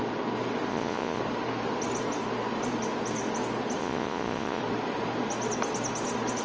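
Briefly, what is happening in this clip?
Kitten claws clicking on a tile floor in quick bursts of high ticks as the kittens scamper, over a steady background hiss.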